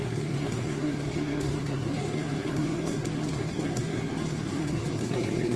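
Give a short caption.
Tanaka SUM328 brushcutter engine running at a steady speed, with no revving.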